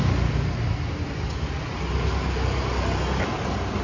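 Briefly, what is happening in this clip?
Street traffic.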